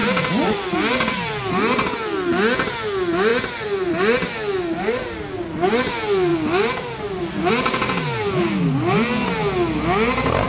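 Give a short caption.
Motorcycle engine revved again and again.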